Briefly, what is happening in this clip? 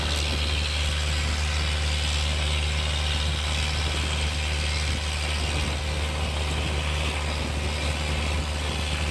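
A boat engine running steadily at speed, a constant low drone, with water rushing and splashing past the hull.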